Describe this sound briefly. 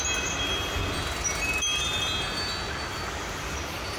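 Scattered high chiming notes at several different pitches, ringing one after another over a steady low rumble.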